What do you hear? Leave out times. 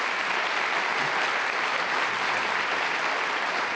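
Audience applauding steadily in a large auditorium.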